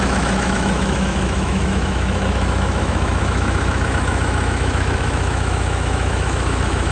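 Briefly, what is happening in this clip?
Massey Ferguson tractor engine idling steadily at an even, unchanging speed.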